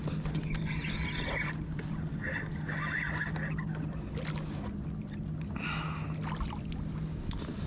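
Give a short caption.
Watersnake electric trolling motor on a fishing kayak humming steadily while it holds the kayak in place.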